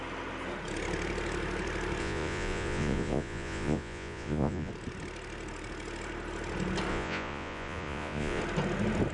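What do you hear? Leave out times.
John Deere 710D backhoe's diesel engine running under hydraulic load as the boom, dipper stick and bucket are cycled, its note changing a few times as functions are worked. Occasional short knocks are heard over it.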